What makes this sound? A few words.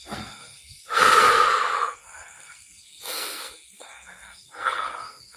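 breathing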